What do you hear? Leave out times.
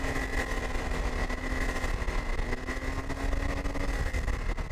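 Can-Am Maverick X3 DS Turbo's turbocharged three-cylinder engine running steadily at about 5100 RPM while under way, with the stock primary drive clutch rattling at that speed.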